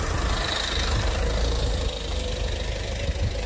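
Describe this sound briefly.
A Kia Carnival minivan driving slowly past at close range.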